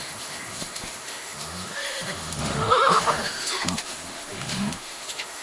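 Horse neighing, loudest about two and a half seconds in, with a few hoof clops.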